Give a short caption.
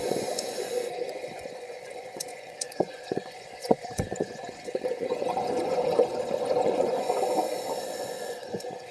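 Scuba diver breathing through a regulator underwater.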